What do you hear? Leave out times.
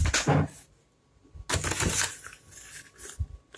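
Plastic wrapping crinkling and rustling as a packed rice cooker is handled and lifted out of its cardboard box.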